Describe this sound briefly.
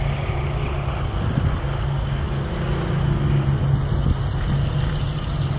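Goodyear GZ-20A blimp's twin piston engines running steadily at low power on the ground, a low, even drone.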